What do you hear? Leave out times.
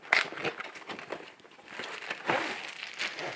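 Handling and opening of a long cardboard box: rustling, scraping and small clicks.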